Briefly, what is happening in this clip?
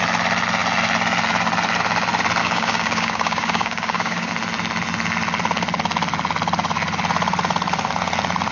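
Robinson R22 helicopter hovering low, its piston engine and two-bladed main rotor running steadily with a rapid, even chopping beat.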